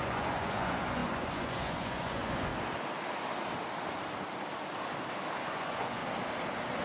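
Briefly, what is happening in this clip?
Steady motorway traffic noise: tyre roar and engines of passing cars and trucks.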